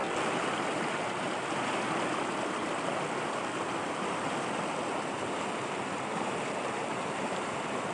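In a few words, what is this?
floodwater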